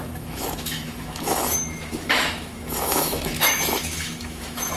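Slurping and chewing a mouthful of spicy jjolmyeon noodles in several short noisy bursts, the loudest a little past two seconds in, over a steady low hum.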